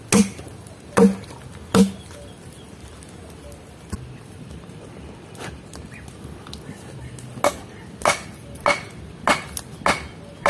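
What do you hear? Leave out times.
Hatchet chopping a point onto a wooden stake.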